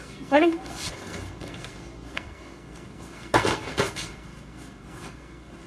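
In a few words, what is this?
RC truck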